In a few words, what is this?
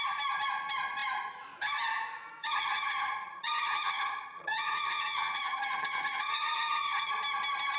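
honking call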